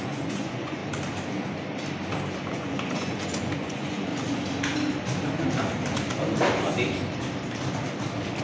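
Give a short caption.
Indistinct murmur of many voices in a busy computer room, with scattered clicks and taps of keyboards and mice.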